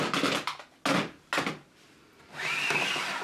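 Plastic makeup powder jars and compacts clattering as they are handled, in two short bursts of rattling clicks, then a clear acrylic storage box slid across a countertop for about a second near the end.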